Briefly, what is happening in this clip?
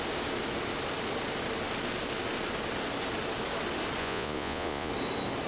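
Inside a Gillig Phantom diesel transit bus: a steady hum from the running bus.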